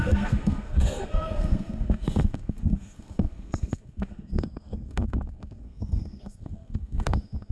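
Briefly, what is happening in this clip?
Basketball being dribbled on a hardwood gym floor, a string of sharp bounces.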